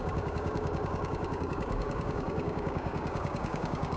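Small boat engine running steadily with an even, rapid pulse.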